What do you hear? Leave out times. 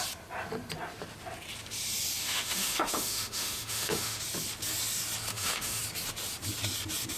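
Folded paper towel rubbed back and forth along the bare rosewood body of a spirit level, wiping on a wet finish: a steady scratchy rubbing hiss that stops and restarts several times as the hand shifts. A few light knocks come through.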